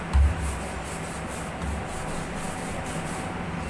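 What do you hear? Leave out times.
Wooden rolling pin rolled back and forth over potato dough on a plastic sheet: quiet low rubbing and rumbling strokes.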